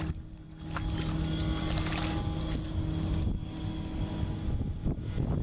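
Wind rumbling on the microphone over a steady low hum aboard a small fishing boat, with a few sharp clicks and knocks of rod and boat handling while a crappie is brought in.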